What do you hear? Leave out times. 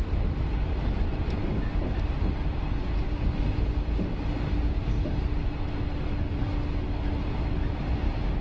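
Running noise heard inside the motor car of a JR 115-series electric train at steady speed. Wheels and track make a loud, even rumble, with a steady tone held above it.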